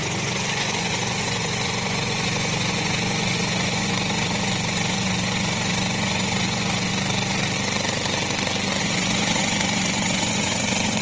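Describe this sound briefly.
Home-built solenoid engine made of metal construction-set parts, running steadily at speed with a fast, even mechanical buzz.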